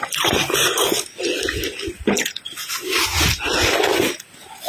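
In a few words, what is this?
snow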